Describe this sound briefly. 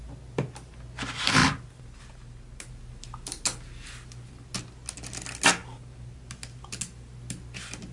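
Small neodymium magnet balls clicking and snapping together as slabs of them are handled and joined.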